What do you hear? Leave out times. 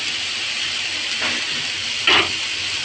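Freshly added grated bottle gourd sizzling steadily in hot ghee in a metal kadhai.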